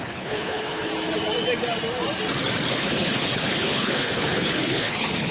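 Busy street background: a steady wash of traffic noise with people's voices talking nearby.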